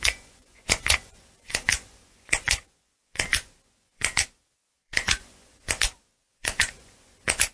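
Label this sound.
pen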